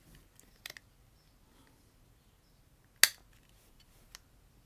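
OtterBox holster belt clip snapping into its locked position: a couple of faint plastic clicks about half a second in, then one sharp, loud click about three seconds in, and a small tick shortly after.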